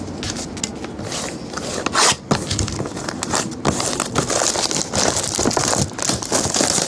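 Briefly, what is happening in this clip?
Clear plastic shrink-wrap being torn and crinkled off a cardboard trading-card box, crackling irregularly, with a few sharp knocks as the box is handled.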